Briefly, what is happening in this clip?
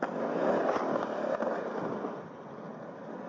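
Small hard wheels rolling over concrete skatepark ramps. There is a steady rumble that swells and fades with speed, and a few sharp clicks as the wheels cross the seams in the concrete.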